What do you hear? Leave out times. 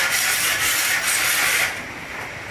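Sanding on an aluminium rack channel.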